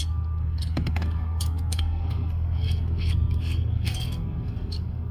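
T-handle hex key unscrewing cap screws from the holster mount's plates: scattered light clicks and scrapes of metal on metal, over a steady low hum.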